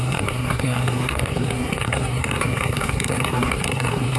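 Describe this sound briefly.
ATV (four-wheeler) engine running steadily while riding a grassy trail, with a constant clatter of small knocks and rattles.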